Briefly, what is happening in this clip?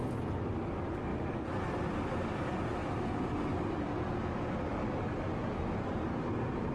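Steady cabin noise of a Boeing 777-300ER in flight, the constant rush of engines and airflow.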